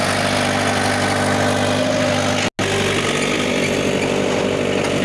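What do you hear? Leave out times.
Diesel engines of an excavator and farm tractors running steadily, with the engine note shifting in pitch now and then as the excavator works.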